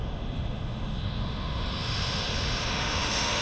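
RC speed-run car's electric motor and drivetrain running flat out on a single 3S LiPo: a high whine that rises in pitch and grows steadily louder as the car speeds toward the microphone, loudest near the end.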